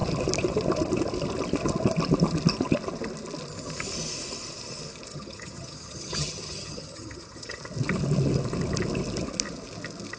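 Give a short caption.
Scuba diver breathing through a regulator underwater: a short hiss on each inhale.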